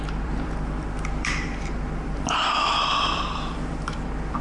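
Cooked mud crab shell being cracked and picked apart by hand: a few small sharp clicks. About two and a half seconds in comes a breathy sigh, the loudest sound.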